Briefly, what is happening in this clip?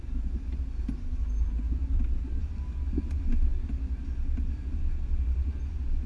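Off-road vehicle driving slowly along a bumpy woodland dirt trail: a steady low engine rumble.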